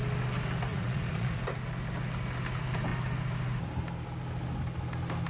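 A boat's engine running with a steady low drone, heard from the wheelhouse, with one short sharp chirp about one and a half seconds in.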